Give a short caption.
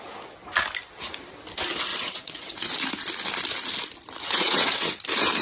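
Clear plastic packaging crinkling and rustling as it is pulled open and off a product.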